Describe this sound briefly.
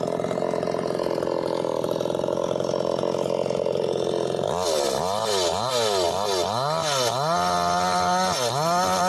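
Petrol chainsaw cutting into a tree stump.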